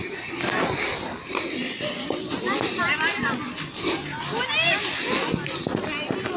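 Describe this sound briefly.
Children's voices calling out and chattering, with about a dozen sharp, sudden smacks scattered through.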